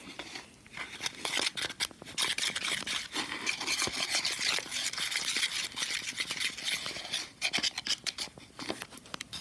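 A stirring stick scraping and tapping against a plastic bowl as glue and toothpaste are mixed into slime: a quick, irregular run of faint scrapes and clicks.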